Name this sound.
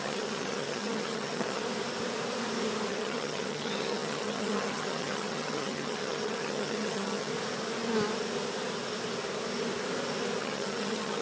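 bees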